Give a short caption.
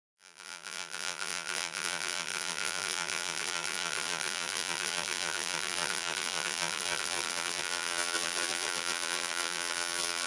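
Homemade V8 solenoid engine running: its eight electromagnet solenoids clatter as they drive the crankshaft.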